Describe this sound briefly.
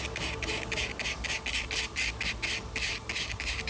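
Bristle brush scrubbing thinned oil paint (white diluted with linseed oil) onto coarse linen canvas.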